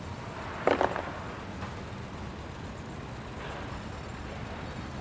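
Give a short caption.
Steady low rumble of outdoor street ambience.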